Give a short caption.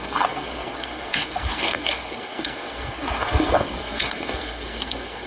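Irregular knocks, scrapes and rustles of hand tools digging a wild Ficus loa out of rocky ground, over the faint steady wash of a stream.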